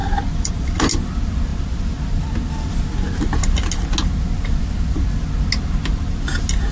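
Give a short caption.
Scattered metallic clicks and clinks of a car's handbrake lever mechanism being handled while the handbrake cable is unhooked from it.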